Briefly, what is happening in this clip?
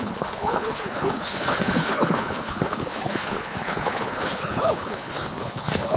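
Footsteps crunching on a packed snow trail, with indistinct voices of people around.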